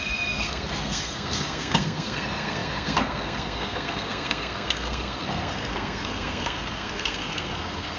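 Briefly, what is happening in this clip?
Automatic piston filling and capping line for engine oil bottles running, with pneumatic filler heads.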